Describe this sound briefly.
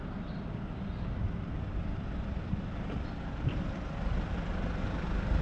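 Road traffic.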